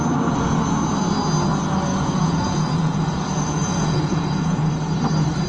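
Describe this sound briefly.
Unlimited hydroplane's Lycoming T55 turbine engine running with a steady high whine, heard onboard over rushing wind and water noise.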